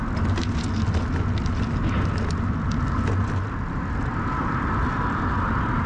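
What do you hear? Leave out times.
Steady ride noise of an early-1970s Peugeot UJ-10 ten-speed bicycle: tyre rumble and wind on the microphone.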